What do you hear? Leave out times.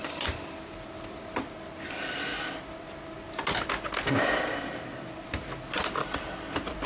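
Light clicks and taps of a replacement laptop LCD panel being handled and seated into its brackets in an HP Pavilion G7 laptop's screen lid.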